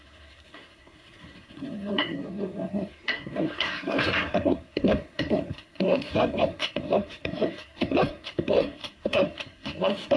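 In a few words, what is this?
whisk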